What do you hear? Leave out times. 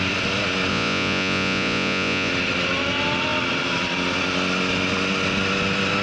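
Motorcycle engine heard on board while riding a circuit, its revs rising and falling several times as it speeds up out of bends and eases off into them, with a steady high whine behind it.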